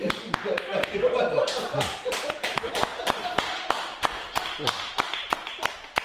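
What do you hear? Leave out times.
A small group clapping hands.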